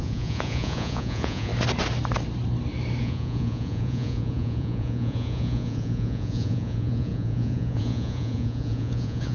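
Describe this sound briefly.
A steady low mechanical hum.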